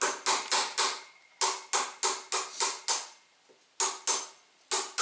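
Claw hammer striking a wood chisel, chopping out a pocket in a timber for a brace: sharp blows in short runs of two to six, about three or four a second, with brief pauses between runs.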